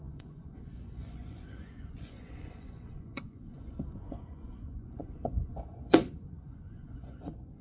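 Metal pry tools scraping and clicking against the plastic surround of a Chevy Volt charge port as it is levered at, with scattered small clicks and one loud, sharp click about six seconds in.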